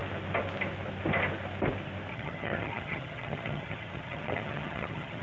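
Scattered knocks and clicks, irregularly spaced, the loudest about one and a half seconds in, over the steady hum of an early sound-film soundtrack.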